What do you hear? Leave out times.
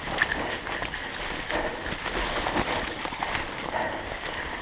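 Footsteps through dry leaf litter and brush, with branches rustling and scraping past, and a few sharper snaps.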